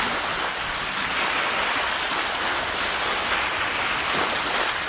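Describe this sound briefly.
Small waves breaking and washing up on the shore, with wind.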